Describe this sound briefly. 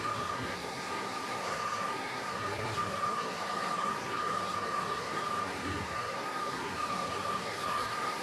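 Dog grooming dryer with a flexible hose and nozzle running on low: a steady rush of air with a high, even motor whine.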